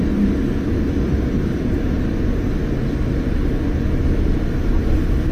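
Steady low rumble of a jet airliner's engines and airframe heard from inside the passenger cabin, growing slightly louder toward the end.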